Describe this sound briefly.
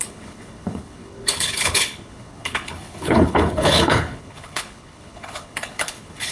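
Thin tin-can mould being torn and peeled off a cast aluminium slug clamped in a steel bench vise: irregular metallic clinks, rattles and scraping of sheet tin and pliers, busiest in two spells with a quieter stretch between them.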